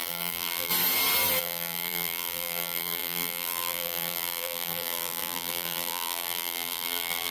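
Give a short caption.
Small DeWalt power tool spinning a blue abrasive buffing wheel against the aluminum combustion chamber of a Trick Flow 270 cylinder head, polishing it.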